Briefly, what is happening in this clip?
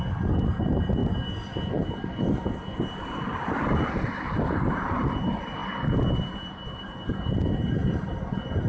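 CSX freight train's diesel locomotives running below, a loud, uneven low rumble.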